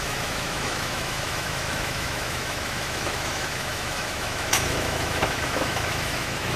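2010 Mazda MX-5 power retractable hardtop closing: a steady motor hum as the roof and rear deck lid fold over, with a sharp clunk nearly five seconds in as the deck lid comes down.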